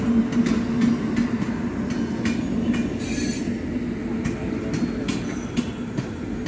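Departing passenger train with a WAP-7 electric locomotive and coaches rolling past: a steady hum with irregular clicks and clanks of wheels over rail joints.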